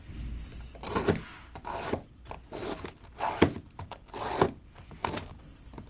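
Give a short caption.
Cardboard trading-card hobby boxes and foil packs being handled and shuffled on a table: irregular rubbing and scraping, with a few sharp knocks.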